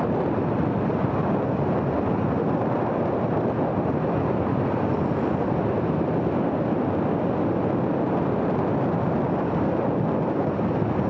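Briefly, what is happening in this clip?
2021 Aprilia Tuono V4 1100 motorcycle at speed: steady wind rush over the microphone with the V4 engine running under it, holding a steady pace with no big revs or shifts.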